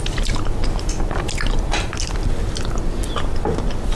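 A person chewing a mouthful of food with the mouth closed, picked up close by a clip-on microphone: irregular wet mouth smacks and clicks.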